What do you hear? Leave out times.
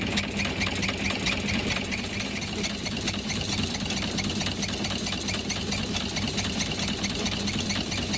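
Small steam launch's single-piston steam engine running steadily, with a fast, even mechanical beat from its crank and valve gear.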